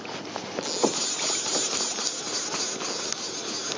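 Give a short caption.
Fly reel and line noise while fighting a fish on a fly rod.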